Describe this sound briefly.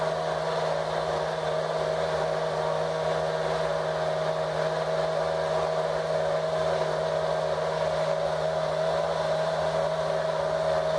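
Red Bull RB8 Formula One car's Renault V8 engine idling steadily after a fire-up.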